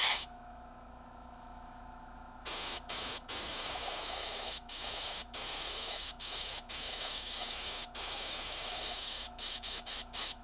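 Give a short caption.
Gravity-feed airbrush spraying paint.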